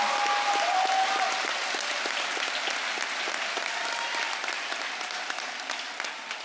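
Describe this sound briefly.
An audience applauding.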